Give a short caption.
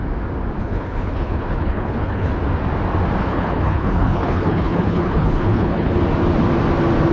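City street traffic.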